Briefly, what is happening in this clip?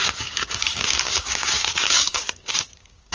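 Handling noise: fabric rustling and rubbing against a handheld camera's microphone, with many quick clicks and scrapes.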